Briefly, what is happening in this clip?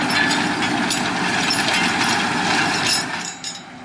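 Fendt 720 Vario tractor's six-cylinder diesel working hard under load while pulling a Kuhn five-furrow reversible plough through grassland.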